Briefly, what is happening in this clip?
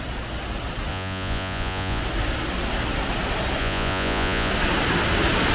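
Rushing water, like a waterfall or stream, as a steady hiss.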